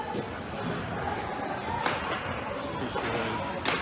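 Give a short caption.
Ice hockey play at the rink: a few sharp knocks of puck and sticks against the boards.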